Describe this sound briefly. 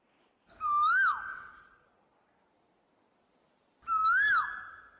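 A bird calling.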